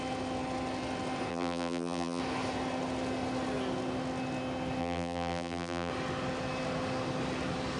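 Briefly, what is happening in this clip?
Jet aircraft engine noise: a steady rumble with several whining tones that hold one pitch throughout.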